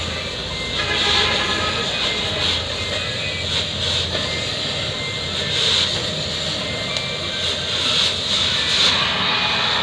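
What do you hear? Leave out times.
Oxy-fuel gas cutting torch running steadily as it cuts through a steel gear, a continuous hissing roar of the flame and cutting jet.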